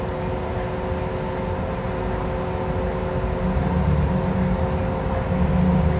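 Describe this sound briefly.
Shuttle bus driving, heard from inside the cabin.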